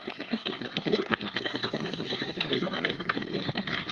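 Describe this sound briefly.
Scuba breathing heard underwater.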